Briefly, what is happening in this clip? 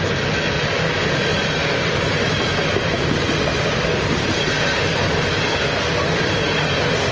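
Loaded-train string of CSX coal hopper cars rolling past steadily, the wheels clicking over the rail joints.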